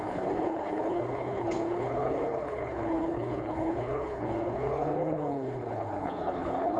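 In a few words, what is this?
car engine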